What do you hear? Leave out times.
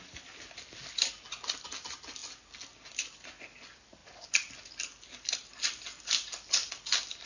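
A person chewing and smacking their lips while eating chicken and rice by hand: many short, irregular wet clicks and smacks.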